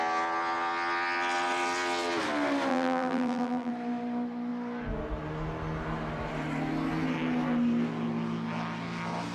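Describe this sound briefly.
BMW E30 M3 DTM race cars' four-cylinder engines at high revs. The pitch climbs under acceleration, breaks at upshifts, and drops as cars lift and pass.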